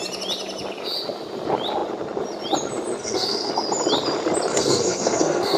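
Several wild birds chirping: a short rising call repeated about once a second, with rapid high trills from other birds, over a steady low background noise.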